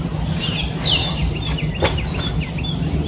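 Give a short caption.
Many birds chirping, short high calls one after another throughout, over a steady low rumble.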